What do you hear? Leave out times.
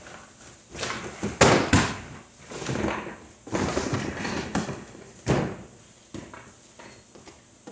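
Cardboard bike box being opened and unpacked by hand: irregular scraping, rustling and knocking as flaps are pulled back and parts in plastic bags are lifted out.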